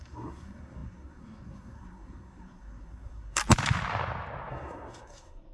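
A 20-gauge Crispin flintlock muzzleloading shotgun fired with a 100-grain powder charge of #6 shot. There are two sharp cracks a split second apart, the lock's ignition and then the main charge going off, about three seconds in. The report then dies away over about a second and a half.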